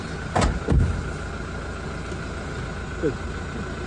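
Two heavy thumps about a third of a second apart, car doors being shut, over the steady hum of a vehicle's engine idling.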